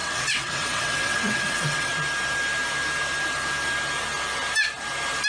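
Hair dryer running steadily with a thin high whine. Two pairs of quick, loud, high chirps falling in pitch cut through it, one pair near the start and one about four and a half seconds in.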